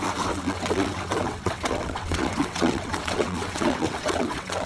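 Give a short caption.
Miniature horse pawing at shallow pond water with a front hoof, splashing and sloshing in two long bouts with a quieter pause between them.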